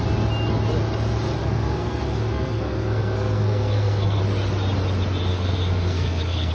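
Rigid inflatable boat under way with its engine running at a steady low drone, and water rushing and splashing along the hull.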